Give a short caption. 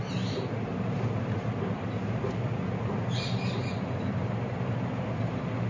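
Steady low background hum.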